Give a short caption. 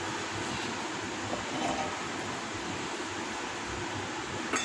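Water pouring and splashing over raw rice in a steel pot as the rice is rinsed by hand, heard as a steady hiss.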